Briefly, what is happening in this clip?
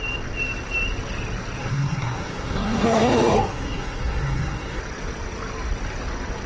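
Layered forest ambience for a fantasy game.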